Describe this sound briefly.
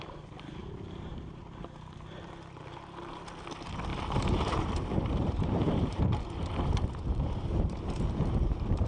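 Mountain bike ridden over a dry dirt trail. Wind buffets the action camera's microphone, the tyres crunch over gravel and the bike rattles and knocks.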